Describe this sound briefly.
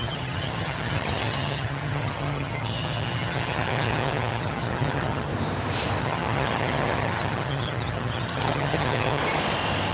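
Outdoor ambience: birds chirping now and then over a steady background hiss and a low hum.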